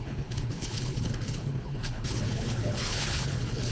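Red onions being handled and a thin plastic produce bag crinkling, with a louder rustle of the bag about three seconds in, over a steady low background hum.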